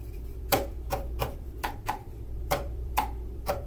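Cardboard paper-towel-tube boomwhackers struck by hand, about nine short knocks at roughly two a second, each with a brief pitched ring.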